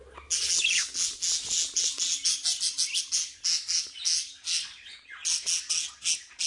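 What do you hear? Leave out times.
Budgerigars chattering and warbling.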